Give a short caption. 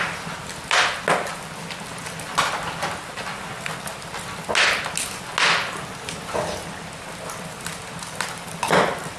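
Log fire in an open fireplace crackling: irregular sharp pops and snaps over a faint steady hiss.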